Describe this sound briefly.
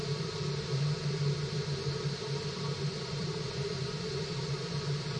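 Steady underwater machine hum from the salmon tank's water-circulation equipment: a constant low drone with a few fixed higher tones over an even hiss of flowing water, unchanging throughout.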